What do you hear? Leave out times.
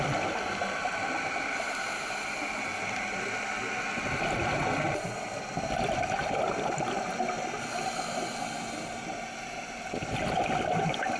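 Scuba regulator breathing heard underwater.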